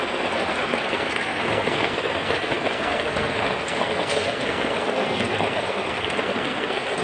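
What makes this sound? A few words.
rain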